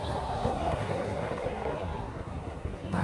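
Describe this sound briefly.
Wind noise on the microphone.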